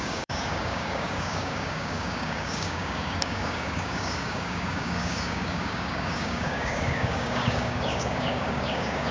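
Outdoor ambience: a low steady rumble, with faint short bird chirps in the second half. There is a brief dropout about half a second in.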